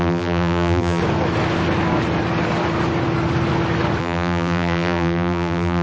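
A boat engine running with a steady drone: a constant low hum with one held tone, under an even rushing noise.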